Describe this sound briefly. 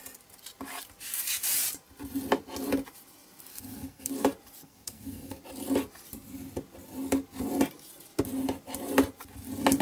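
Snap-off utility knife scoring and cutting thin card along a steel ruler.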